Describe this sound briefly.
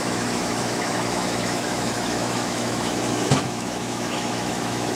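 Aquarium pump humming steadily over a hiss of moving water, with one sharp knock late on.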